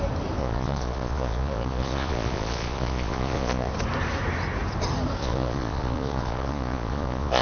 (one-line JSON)
{"title": "London Borough of Newham, UK - walk from Pudding Mill Lane train station to Olympic view platform", "date": "2012-03-14 12:18:00", "latitude": "51.54", "longitude": "-0.02", "altitude": "7", "timezone": "Europe/London"}